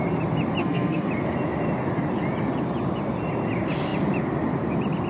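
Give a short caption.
Mute swan cygnets giving short, high peeping calls in scattered runs, over a steady low background rush.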